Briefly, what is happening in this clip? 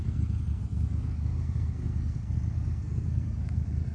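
1966 Corvette's 396 big-block V8 idling steadily.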